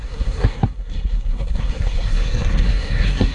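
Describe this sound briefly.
Snowboard scraping and carving over packed snow with wind buffeting the action camera's microphone: a steady low rumble with scattered sharp clicks.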